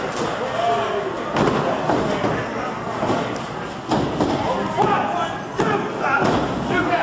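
Ringside crowd shouting and calling out over a wrestling match, with several sharp thuds of bodies and boots hitting the ring canvas.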